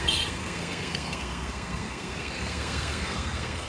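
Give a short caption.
Busy city road traffic: a steady rumble of passing cars and scooters.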